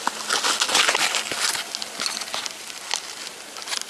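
Scattered plastic clicks and scrapes from a Bianchi UM84 military holster being handled as its belt clip is worked out from the bottom of the holster body, with one sharper click about three seconds in.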